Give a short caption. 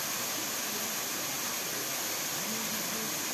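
Steady rush of water from a small waterfall falling into a shallow pool.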